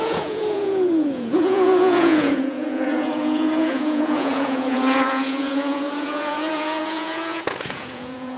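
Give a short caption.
Turbocharged 3.0-litre V6 TFSI engine of an Audi S4 quattro hillclimb car at full throttle, heard loud from inside the cabin.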